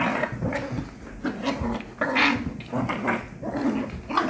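Two puppies growling at each other in a string of short growls while play-fighting.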